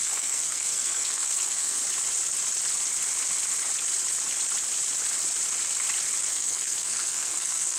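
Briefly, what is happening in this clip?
Steady rain falling: an even, high hiss that does not let up.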